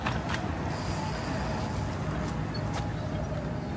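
City street ambience: a steady low rumble of traffic, with a few short sharp ticks near the start and again about three seconds in.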